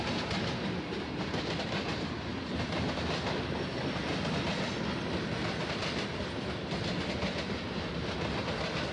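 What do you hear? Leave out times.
Tank cars of a long freight train rolling past, a steady loud rumble of steel wheels on rail with a regular clickety-clack as the wheels cross rail joints.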